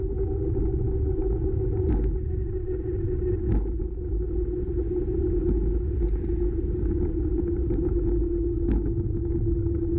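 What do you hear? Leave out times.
Steady riding noise from a bicycle-mounted camera: a low rumble of wind on the microphone and tyres on pavement, with a constant hum.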